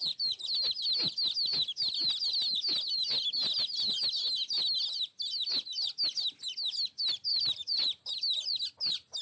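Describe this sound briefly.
A flock of young chicks peeping nonstop: many high-pitched cheeps overlapping in a dense, unbroken chorus.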